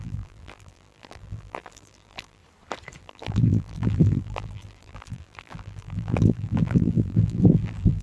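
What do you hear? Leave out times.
Footsteps crunching on a loose slate and stone path, with many sharp clicks of stones underfoot.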